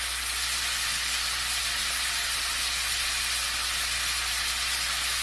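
Pieces of chicken frying in a hot pan, a steady sizzle.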